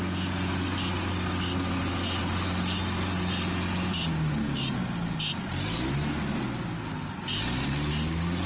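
Engines of a small tracked tractor and a Kubota combine harvester running steadily, then rising and falling in speed about halfway through as the tractor pulls the combine, which is stuck in soft mud, on a chain. A regular tick comes about twice a second.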